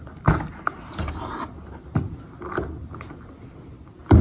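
A leather handbag being handled as its metal push-lock clasp is opened and the flap lifted. A few soft clicks and rustles are followed near the end by one louder knock.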